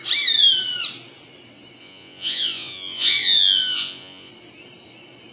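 Roadside hawk calling: three high, whining screams, each rising sharply and then sliding down in pitch. The second is shorter, and the last two come close together.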